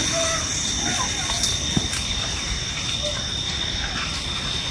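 Steady high-pitched insect chorus, with a few faint short chirps and a small tap about two seconds in.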